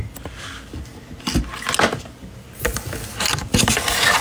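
Scattered clicks and short rustles of handling close to a phone's microphone.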